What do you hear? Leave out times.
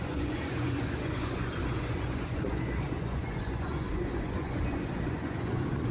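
Street traffic ambience: a steady low rumble of cars.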